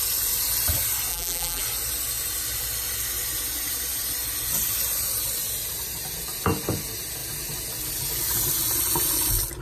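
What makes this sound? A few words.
water tap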